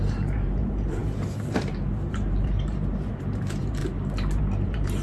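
Someone chewing and eating spicy noodles, with small wet clicks and mouth noises scattered through, over a steady low hum.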